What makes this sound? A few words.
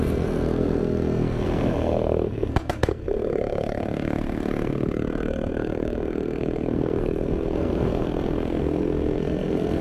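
motorcycle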